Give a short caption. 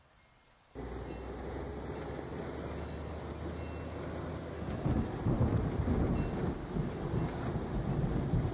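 Recorded heavy rain with rolling thunder.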